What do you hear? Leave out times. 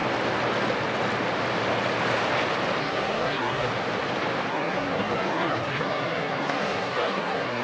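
Sea water washing and splashing with wind buffeting the microphone, over a faint low steady hum.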